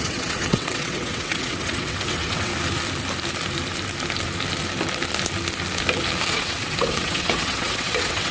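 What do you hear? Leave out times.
Shallots, ginger, garlic and spring onion sizzling steadily in a ceramic pot, stirred with a wooden spatula that scrapes and clicks against the pot now and then.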